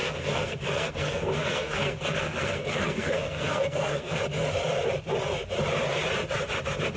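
A cloth rag rubbing back and forth over the surface of a varnished oil painting: Gamsol solvent being worked in to lift Gamvar gloss varnish. It is a continuous scrubbing, with brief breaks between strokes.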